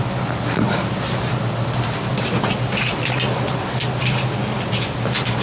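Ride noise inside a moving cable-car cabin: a low steady hum with scattered light clicks and scratchy rustles, and one sharper click about half a second in.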